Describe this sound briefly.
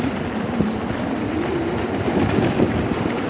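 Wind rushing over the camera microphone while riding a mountain bike, with a wavering low rumble underneath and a brief drop in level late on.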